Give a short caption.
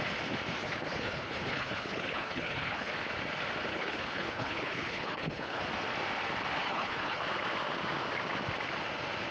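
Steady rush of wind noise on the microphone of a moving motorcycle, with engine and road noise underneath. One sharp click comes late on.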